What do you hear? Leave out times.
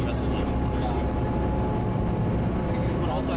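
Inside a 2003 New Flyer DE40LF hybrid bus at highway speed: the Cummins ISB diesel pulls steadily under the Allison EP40 hybrid drive.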